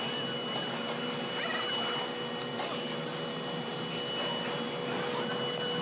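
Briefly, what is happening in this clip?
A metalworking machine tool running steadily with a held whine.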